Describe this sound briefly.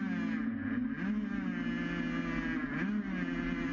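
Onboard engine of a small racing vehicle running hard at speed.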